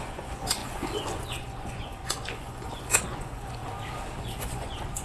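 Eating sounds: a metal spoon clinks sharply against a bowl and pot about six times at uneven intervals. Faint short high chirps sound in the background.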